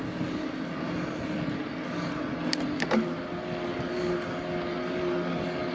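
Electric bike's motor whining steadily under load on a steep climb, over wind and tyre noise. A couple of sharp clicks come about two and a half seconds in, and right after them the whine steps up to a higher pitch.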